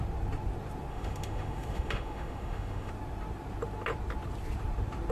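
A few light clicks and taps from handling a small circuit board and its parts, scattered a second or two apart, over a steady low background hum.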